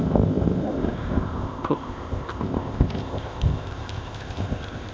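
Gusty wind buffeting the microphone, with the faint ticking of a spinning reel being cranked from about halfway in.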